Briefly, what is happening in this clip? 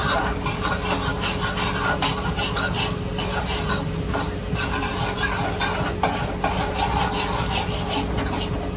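Chopped onions sizzling as they fry in hot oil in a steel kadai, with a spatula scraping the pan in many irregular stirring strokes.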